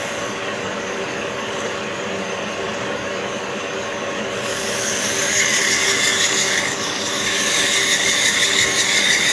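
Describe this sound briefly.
Metal lathe running steadily with a spinning steel sleeve, a steady machine hum.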